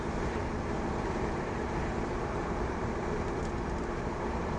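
Steady road noise inside a moving car: a low rumble of tyres and engine with a faint steady hum.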